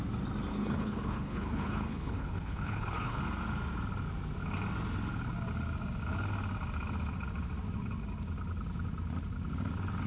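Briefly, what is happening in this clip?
ATV engine running under way along a dirt trail, its pitch rising and falling repeatedly as the throttle is worked.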